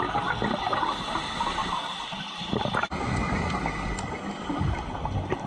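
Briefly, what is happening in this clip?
Heard underwater: a scuba diver's regulator breathing and exhaled bubbles gurgling and rushing, with a couple of brief lulls.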